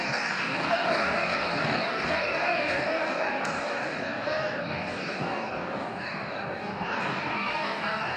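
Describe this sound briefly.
Spectators and coaches shouting and talking over one another in a gym during a wrestling bout.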